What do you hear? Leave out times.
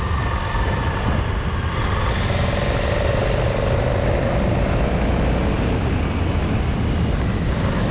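KTM 1290 Super Adventure's V-twin engine running on the move, its note rising and falling, under a steady heavy rumble of wind on the microphone.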